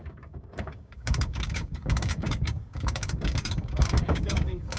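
Rapid metallic ratcheting clicks, starting about a second in and coming in quick strings, over a low engine rumble.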